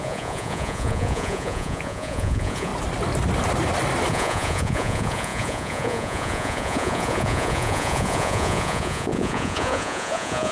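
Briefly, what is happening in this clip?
Wind buffeting a camera's microphone outdoors.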